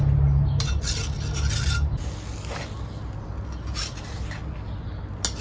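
Knife blade scraping grilled chicken wings off a metal shashlik skewer: rasping scrapes of steel on steel in short bursts, with a sharp click near the end. A low hum runs underneath and stops about halfway through.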